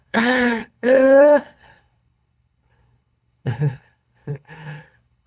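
A man laughing: two loud, drawn-out laughing sounds about half a second in, then a few short, quiet breathy ones near the end.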